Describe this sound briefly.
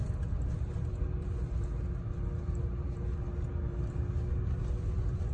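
Road and engine noise inside a vehicle's cab while driving on a snow-packed dirt road.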